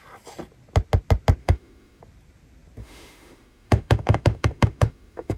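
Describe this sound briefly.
Fingers tapping and handling a toy's plastic blister pack and card backing.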